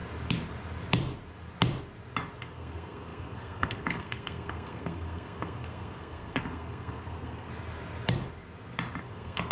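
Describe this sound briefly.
Hand hammer striking a hot wrought iron axe blank on a steel anvil, over a steady background noise.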